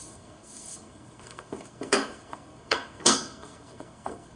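Plastic discharge chute deflector knocking against the metal mower deck as its notches are worked into the deck's square holes: light rustling, then three sharp knocks in the middle, the last the loudest, and a lighter one near the end.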